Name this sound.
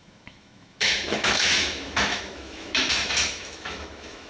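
air conditioner grille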